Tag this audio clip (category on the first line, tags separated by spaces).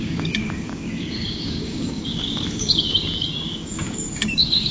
Soundscapes > Nature
alice-holt-forest raspberry-pi natural-soundscape modified-soundscape data-to-sound Dendrophone phenological-recording nature field-recording sound-installation soundscape weather-data artistic-intervention